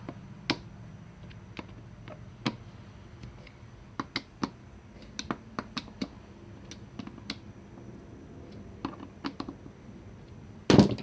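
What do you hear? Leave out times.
Screwdriver driving the float-bowl screws on a Yamaha V-Star 650's twin carburetors: irregular small metal clicks and taps as the tip seats and turns in the screw heads.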